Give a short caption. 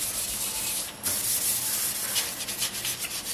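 Rubber-gloved hand scrubbing the soapy glass of an oven door, a steady rubbing and scraping of quick back-and-forth strokes.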